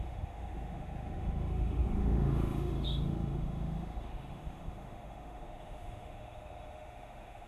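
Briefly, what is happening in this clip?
Cordless hair clipper running with a steady hum, cut over a comb to blend out a step line in the hair at the back of the head.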